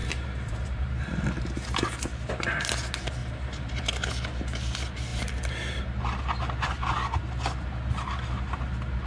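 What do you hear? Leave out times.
Trading cards and clear plastic card holders handled by hand.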